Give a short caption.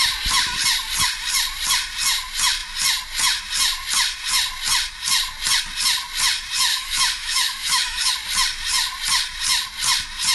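A battery-powered LEGO Technic pneumatic rig starts up and runs.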